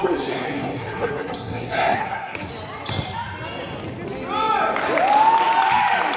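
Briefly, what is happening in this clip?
Basketball being played on a gym's hardwood court: the ball bouncing, sneakers squeaking and players and spectators calling out, all echoing in the large hall.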